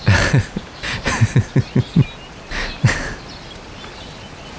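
A person's short wordless voice sounds: a breath about half a second in, then a quick run of about five short pulses, then one more near three seconds. Faint birdsong sits behind them.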